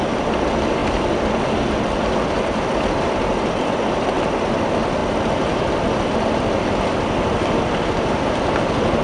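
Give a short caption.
A Jeep driving on a wet, snowy road, heard from inside the cab: a steady rumble of engine and tyre noise.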